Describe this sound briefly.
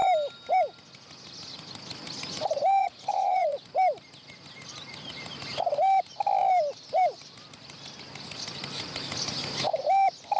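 Spotted dove cooing.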